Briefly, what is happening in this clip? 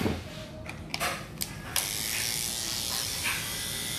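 A few knocks.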